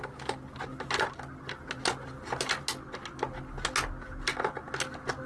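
LCT polymer AK magazine clicking and knocking against the magazine well of an E&L AK-12 airsoft AEG in an irregular run of taps as it is rocked and pushed in, but it fails to latch: this magazine does not fit the replica.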